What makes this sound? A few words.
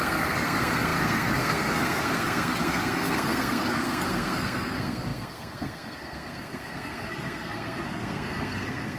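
truck engine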